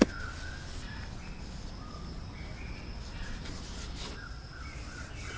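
Birds chirping in short, scattered notes over a steady high insect drone, with one sharp click about a third of half a second in.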